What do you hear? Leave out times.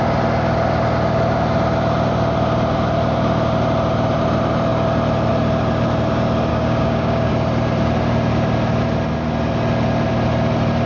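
Small high-wing plane's piston engine and propeller running steadily in level flight, heard from inside the cabin as a loud constant drone with several steady tones.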